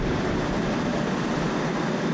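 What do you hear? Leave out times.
Steady, even hiss with a faint low hum: the running background noise of a large aquarium's water circulation and equipment.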